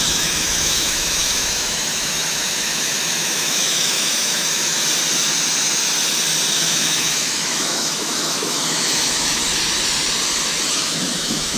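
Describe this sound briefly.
Kranzle 1122TST electric pressure washer spraying a water jet through a 40-degree nozzle against the car's lower body and underbody: a steady hiss of spray.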